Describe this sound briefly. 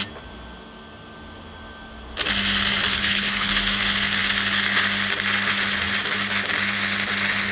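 Wire-feed welding arc on a 3D-printer-mounted welding torch, crackling and hissing steadily with a low buzz as it welds onto sheet steel.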